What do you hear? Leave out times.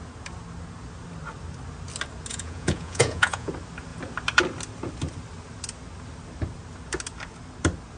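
A 3/8-inch ratchet with a 10 mm socket clicking and clinking on the bolts that hold down the ignition coils. The sharp metallic clicks are irregular.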